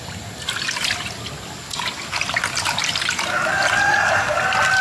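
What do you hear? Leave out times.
Hands splashing and sloshing water while washing live eels in a clay pot, in short repeated bursts.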